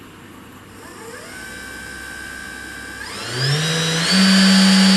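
Spindle of a SainSMART Genmitsu PROVerXL 6050 Plus CNC router, with a freshly fitted V-bit, spinning up: its whine steps up in pitch in stages, holds steady at its loudest, then steps back down near the end. This is a test run to check that the bit sits square and is not out of balance.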